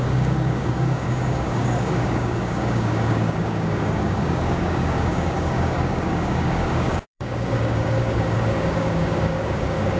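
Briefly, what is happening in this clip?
Airport apron bus running, heard from inside the cabin: a steady low engine drone with road rumble.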